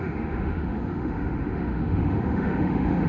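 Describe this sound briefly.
Freight train cars rolling past at speed.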